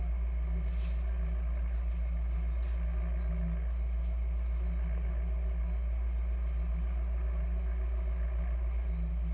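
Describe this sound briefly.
Deadrise oyster workboat's inboard engine running steadily, a loud even low drone.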